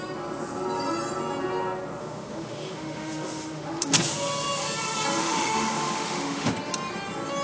koepenick, orchestra, car window
Berlin, Germany, 26 October 2010